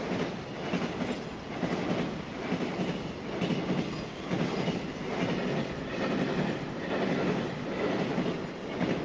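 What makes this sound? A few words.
freight train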